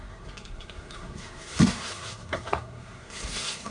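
Parts of a DSLR shoulder rig being unpacked from a cardboard box: plastic wrapping rustles and handled parts clatter, with a sharp knock about two seconds in and a lighter one shortly after.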